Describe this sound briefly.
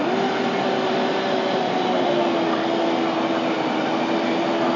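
Fireground noise.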